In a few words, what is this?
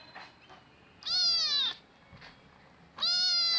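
kitten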